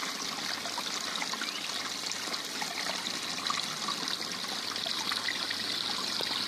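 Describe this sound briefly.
Steady rushing sound of running water with scattered faint ticks, even throughout.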